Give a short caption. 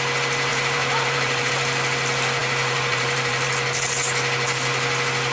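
Paint spraying over a car hood.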